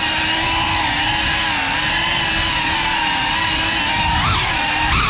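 GEPRC CineLog35 cinewhoop drone's motors and propellers whining steadily in flight, with a rushing low end. About four and a half seconds in, the pitch begins to swoop up and down as the throttle changes.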